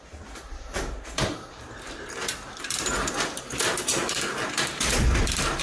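Manual chain block being hauled to pull heavy power cables into a switchboard: the chain rattles and clicks in quick runs, getting busier after about three seconds. About five seconds in there is a loud heavy clunk with a deep thud as the load shifts under tension.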